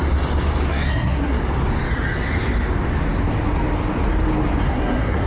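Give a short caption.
Steady city street ambience with traffic noise.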